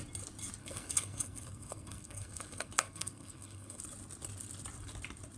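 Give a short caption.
Wire whisk beating cake batter by hand in a glass bowl, its wires tapping the glass in quick, uneven clicks.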